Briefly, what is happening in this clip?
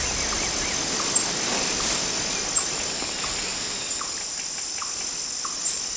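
Insects trilling steadily in a high, even drone, with scattered sharp clicks and brushing of footsteps through tall grass and bamboo.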